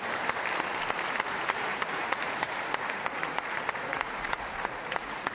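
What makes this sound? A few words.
applause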